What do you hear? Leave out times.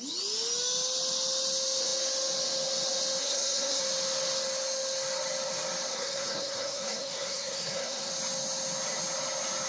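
Shop vacuum (wet/dry vac) switched on.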